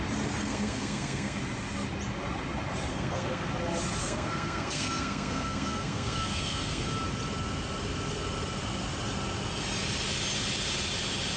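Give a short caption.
Double-deck electric intercity trains running past.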